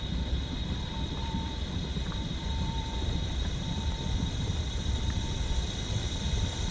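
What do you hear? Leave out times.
Film sound-design drone: a dense low rumble that swells steadily louder, with a faint tone pulsing on and off above it and a steady high ring.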